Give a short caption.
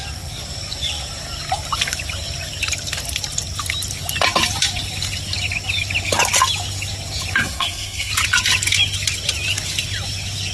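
Water splashing and streaming off a small mesh fish trap as it is lifted and shaken in shallow floodwater.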